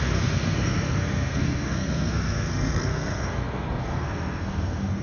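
Steady road-traffic noise with a low engine rumble, with a faint high whine in the first few seconds.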